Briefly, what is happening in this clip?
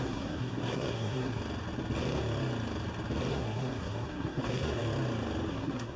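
Yamaha Serow 250's single-cylinder engine starting up, running at idle.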